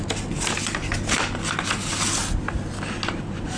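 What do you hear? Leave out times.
A sheet of white paper being handled and folded by hand: irregular crinkling and rustling with small sharp crackles as it is pressed flat and creased, a few of them louder now and then.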